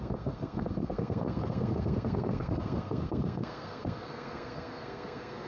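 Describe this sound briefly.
Honeywell HL14CESWW portable air conditioner blowing cold air from its outlet vent.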